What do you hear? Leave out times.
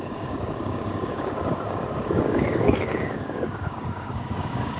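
A vehicle's engine running steadily on the move, with wind buffeting the microphone and a thin steady whine.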